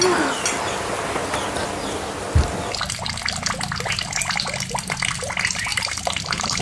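Rain falling: a soft steady hiss at first, then from about three seconds in a dense rapid ticking of individual drops. A single dull thump comes just before the drops thicken.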